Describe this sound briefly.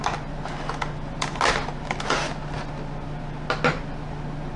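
Clear plastic packaging being cut and pried open with scissors: scattered crinkles and sharp clicks as taped plastic and snap fastenings give way, over a steady low hum.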